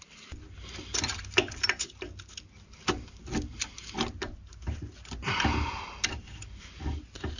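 Light metallic clicks, taps and clunks of an ARB air-locker differential carrier, with its ring gear, bearings and shims, being worked by hand into a Dana 30 axle housing. The parts do not seat and keep knocking against the case. A low steady rumble lies underneath.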